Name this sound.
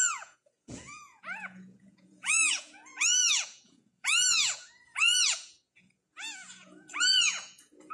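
kitten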